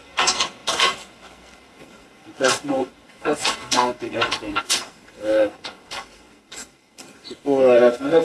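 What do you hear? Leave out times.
Steel tow bar and the bumper's metal frame knocking and clanking irregularly as they are handled and fitted together.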